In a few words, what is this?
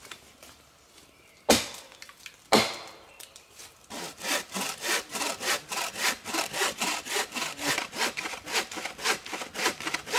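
hand saw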